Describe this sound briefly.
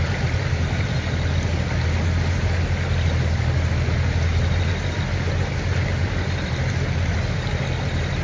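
A steady low mechanical drone.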